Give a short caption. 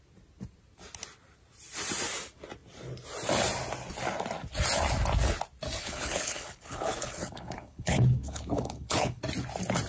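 Hands pressing and kneading fluffy green slime with letter beads mixed in, giving a dense run of soft crackling and crunching.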